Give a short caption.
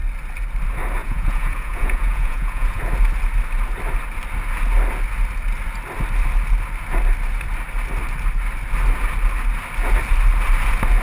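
Wind rushing over the microphone of a helmet-mounted camera on a downhill mountain bike, with a steady rumble and the repeated knocks and rattles of the bike over rough, rocky dirt trail.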